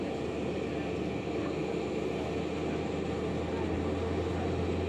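Bombardier CRJ-200 regional jet's General Electric CF34 turbofan engines running steadily at idle on the apron, under a low engine drone that cuts off near the end.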